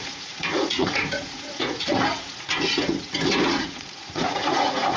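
Sliced onions frying in hot oil in a steel pot, sizzling steadily while a ladle stirs them, its strokes against the pot about twice a second.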